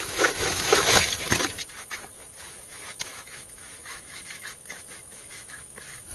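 Wet cement mortar poured out of a basin into a brick enclosure, a short sloppy pour over the first two seconds. A trowel then spreads and smooths it, with faint small scrapes and taps.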